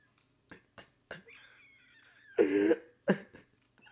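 Short cough-like bursts of a person's voice: a loud one about two and a half seconds in and a shorter one just after, preceded by a few faint clicks.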